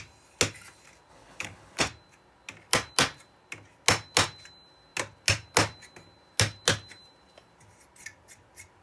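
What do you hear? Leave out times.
A small hammer tapping a wooden block, seating walnut kumiko strips down into the lattice.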